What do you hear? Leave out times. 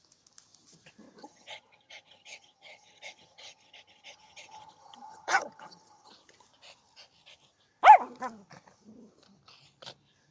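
Small dog worrying a stick in dry grass: scattered crunching and crackling throughout.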